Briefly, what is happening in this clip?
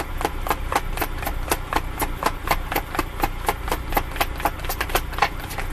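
A deck of tarot cards being shuffled by hand.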